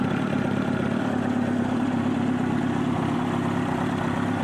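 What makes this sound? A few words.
motorcycle engine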